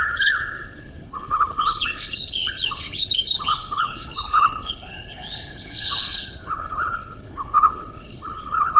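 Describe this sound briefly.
Several birds calling and singing with short repeated chirps and trills, over a steady high hiss.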